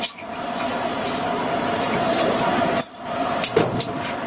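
Hot oil sizzling and bubbling as a batch of french fries deep-fries in a large iron wok, with a sharp metal knock about three and a half seconds in as a metal spatula goes into the pan.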